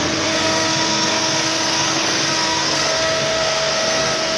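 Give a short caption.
Horizontal machining centre running, a steady mechanical whine with several steady tones, while its table turns the hydraulic fixture.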